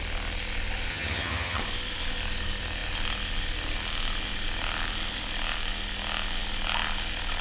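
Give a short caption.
Handheld vibration-and-magnet therapy device buzzing steadily with a low, even hum as it is pressed against the jaw muscle.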